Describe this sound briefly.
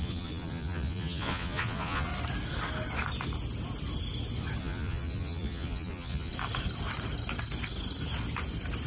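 Insects chirring steadily in a quiet background, a rapid, even high-pitched pulsing, with faint clicks and knocks now and then.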